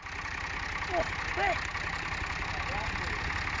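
New Holland Al-Ghazi tractor's diesel engine running steadily at low revs, a deep even chugging rumble.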